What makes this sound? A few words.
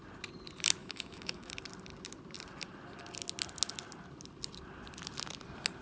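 wrapper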